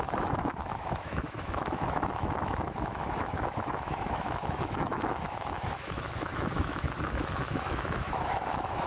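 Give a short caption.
Steady wind rushing over the microphone of a phone mounted on a road bicycle's handlebars as it rides fast on asphalt.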